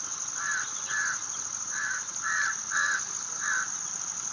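A crow cawing six times in quick succession, short harsh caws, over a steady high-pitched insect drone.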